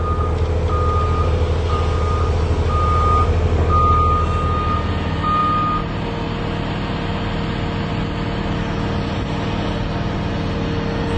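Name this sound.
backup alarm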